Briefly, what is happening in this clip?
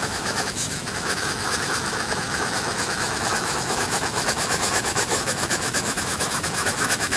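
Crayola crayon scribbling on paper in quick, continuous back-and-forth strokes as an area is darkened in.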